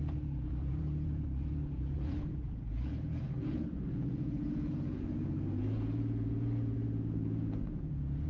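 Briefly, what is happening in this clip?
Off-road 4x4's engine running under load on a dirt track, its pitch dropping and rising a few times as it revs.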